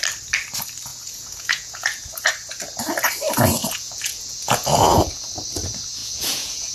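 A pug chewing and lip-smacking after a bite of cucumber, with many short wet mouth clicks and two louder breathy sounds, about three and a half and five seconds in.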